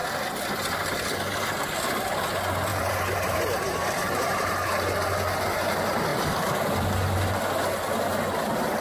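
Kubota DC70 rice combine harvester running steadily as it cuts rice, its diesel engine and threshing machinery working under load.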